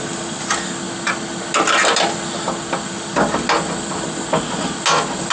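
Sheet-metal end cover of a 9x20 benchtop lathe being handled and fitted back over the belt and pulleys: a series of light knocks and rattles, with a cluster about two seconds in and several more near the end.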